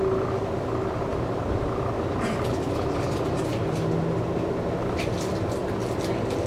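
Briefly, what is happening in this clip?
Nankai 30000 series electric train pulling away from a standstill and accelerating, heard from behind the driver's cab.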